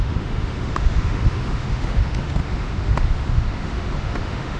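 Wind buffeting the microphone: a steady low rumble with a hiss above it and a few faint clicks.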